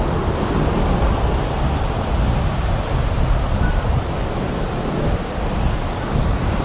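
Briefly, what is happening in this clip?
Steady road traffic from a busy avenue below, mixed with wind rumbling and buffeting on the microphone.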